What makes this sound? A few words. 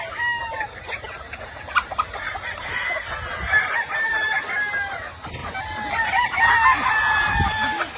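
rooster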